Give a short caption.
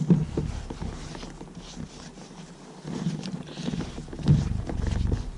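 Hands rubbing conditioner into an old leather baseball glove close to the microphone: leather being rubbed and handled, with irregular dull thumps as the glove is moved and pressed on the table.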